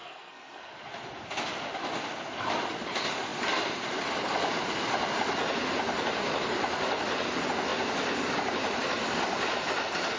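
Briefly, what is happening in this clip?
Electric commuter train passing through a station at speed, its wheels clicking over rail joints and points.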